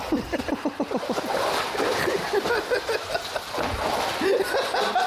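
Water splashing as a person swims, with voices and short vocal sounds over it.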